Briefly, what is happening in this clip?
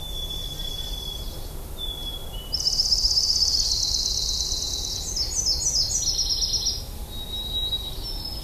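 Several songbirds singing over a steady low background rumble.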